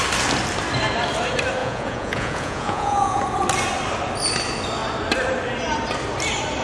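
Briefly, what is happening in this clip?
Court shoes squeaking and feet thudding on a wooden sports-hall floor as a badminton player runs and lunges, with short high squeaks a few times and the hall's echo behind them.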